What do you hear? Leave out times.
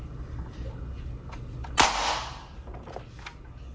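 Nerf Rival Fate XXII-100 spring-action blaster firing a single foam round.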